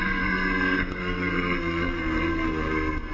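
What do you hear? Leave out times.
Yamaha DT50M's 50 cc two-stroke single-cylinder engine running steadily under way.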